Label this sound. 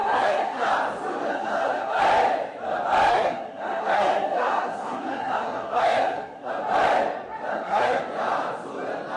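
crowd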